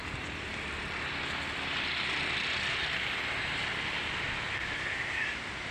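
Steady wind buffeting the microphone with a low rumble, and a higher hiss that swells in the middle and fades again.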